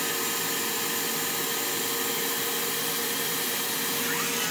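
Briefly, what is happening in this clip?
Diode laser engraver running while it cuts plywood parts: a steady whirring hiss of fans and moving air.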